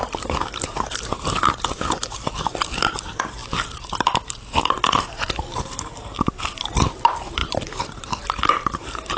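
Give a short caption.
Close-miked chewing of crispy fried food: irregular wet crunches and mouth clicks as the batter coating is bitten and chewed.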